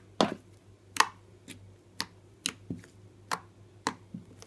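Glossy black slime being squeezed and kneaded by hand, giving a series of sharp clicks and pops, roughly two a second.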